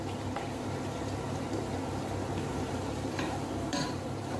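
Wooden spatula stirring tofu and vegetables in a pot over a steady low sizzle from the pan, with light scraping clicks and one sharp knock of the spatula against the pot about four seconds in.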